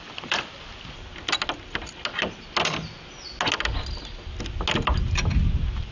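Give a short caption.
A series of sharp clicks and knocks as a padlock is worked.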